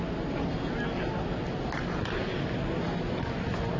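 Football training-session ambience in a large stadium: indistinct voices of players and coaches over steady background noise, with three short sharp knocks, two about one and a half seconds in and one near the end.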